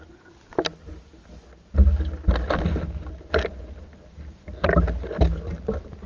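Underwater sound picked up through a camera housing: muffled rumbling surges of water movement with a few sharp clicks and knocks as a speared fish is handled and worked off a speargun's spear shaft.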